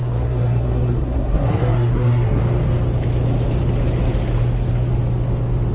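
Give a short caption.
Steady low drone of a fishing boat's engines running at a constant idle, unchanging throughout.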